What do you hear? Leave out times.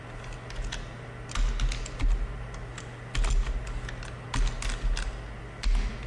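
Typing on a computer keyboard: scattered key clicks in short irregular runs with pauses between them.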